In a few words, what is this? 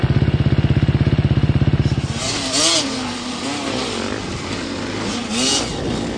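dirt bike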